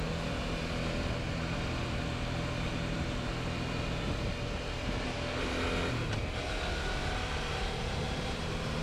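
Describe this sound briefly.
Suzuki V-Strom 650 XT's V-twin engine running steadily under way, heard over dense noise.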